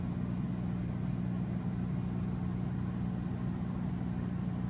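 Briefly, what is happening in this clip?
Piper Comanche 260B's six-cylinder piston engine and propeller droning steadily, heard inside the cabin in flight.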